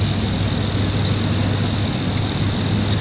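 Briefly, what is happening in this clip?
Insects trilling steadily on one high pitch, with a few short faint chirps above it.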